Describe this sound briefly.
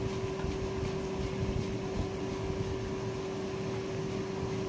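A large pan of hot oil deep-frying banana chips, with a steady sizzle under a constant machine hum.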